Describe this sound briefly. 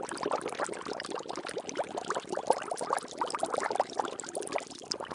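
Water bubbling and splashing steadily, a dense run of many small pops and drips.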